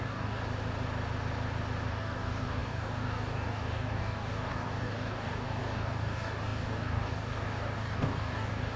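Land Rover Discovery's engine idling, a steady low hum heard from inside the cabin, with a single sharp click about seven and a half seconds in.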